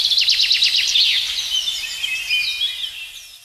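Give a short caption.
Birds chirping and singing.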